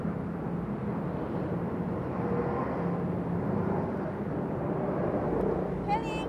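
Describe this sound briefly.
Busy road traffic: cars and trucks passing in a steady stream.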